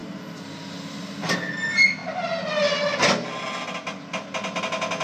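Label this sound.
excavator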